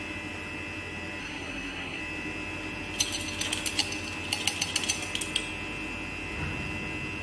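A quick run of light glassy clicks and clinks lasting about two seconds, from a glass pipette and test tube being handled while sample is pipetted into a dilution tube, over a faint steady hum.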